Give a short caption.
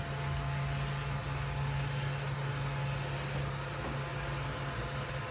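Roomba 620 robot vacuum running: the steady hum of its vacuum motor and brushes, fading a little and coming back as the robot moves about.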